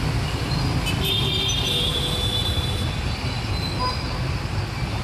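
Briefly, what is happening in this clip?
Steady low rumble of city road traffic beside the river.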